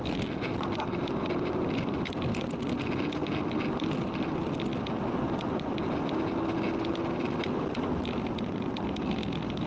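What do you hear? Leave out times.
Mk6 Volkswagen Golf GTI's turbocharged 2.0-litre four-cylinder heard from inside the cabin at track speed, its note rising and falling under a steady rush of road and wind noise. Frequent small clicks and rattles run through it.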